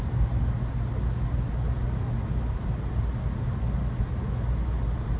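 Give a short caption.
A Tokaido Shinkansen Kodama train pulling out of the station, heard from inside the passenger cabin. It is a steady low rumble, and a faint whine rises in pitch as the train picks up speed.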